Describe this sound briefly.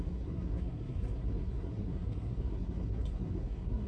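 Steady low rumble of a running car heard from inside its cabin, with a faint steady hum and occasional faint small clicks.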